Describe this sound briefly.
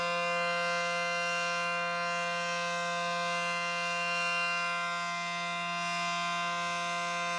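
ACA Allertor 125 rotating electromechanical siren with 9/12 dual-tone ports, sounding a steady full-alert tone: a loud, unwavering two-note chord.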